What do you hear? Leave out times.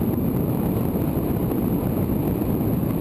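Loud, steady rush of airflow buffeting the microphone of a camera on an aircraft in flight, a deep even noise with no clear engine note.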